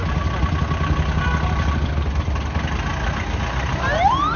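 Vintage cars' engines running at low speed as they roll slowly past over cobblestones, a steady low rumble. Near the end, a repeated rising whooping tone begins, about two a second.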